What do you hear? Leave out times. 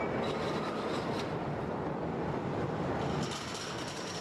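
Wooden roller coaster train running along its wooden track at speed, a loud continuous rumble and rattle.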